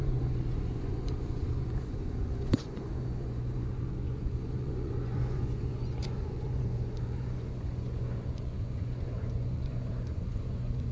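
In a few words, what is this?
boat motor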